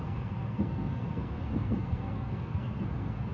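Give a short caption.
Interior running noise of an E653 series electric express train: a steady low rumble of wheels on rail.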